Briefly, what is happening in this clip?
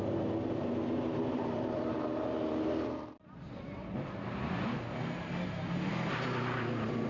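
Subaru Impreza rally cars' turbocharged flat-four engines at full throttle, rising in pitch as they accelerate and dropping back at each gear change, several times over.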